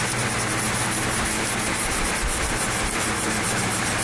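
A brown oil pastel rubbed quickly back and forth across paper while shading: a dry scratching, several even strokes a second.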